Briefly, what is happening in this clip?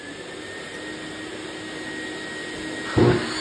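Shop dust extractor running steadily.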